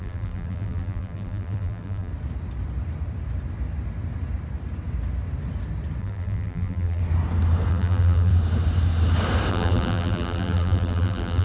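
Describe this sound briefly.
Running noise inside a Tokaido Shinkansen car travelling at high speed through a station without stopping.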